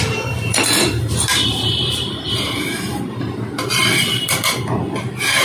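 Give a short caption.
A steel knife scrapes and taps on a metal plate as it cuts rolled dough into strips, and the cut pieces are pushed across the plate.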